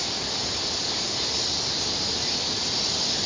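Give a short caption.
Cicadas singing in a steady high-pitched chorus, with a faster pulsing shimmer above it.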